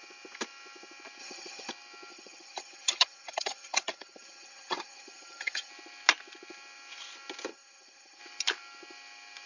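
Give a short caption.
Irregular clicks, taps and knocks of small objects being handled and set down on a table while tidying, over a steady electrical hum.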